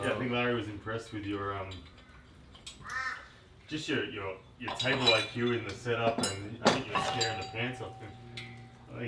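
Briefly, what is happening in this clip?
Men talking off-mic in short stretches.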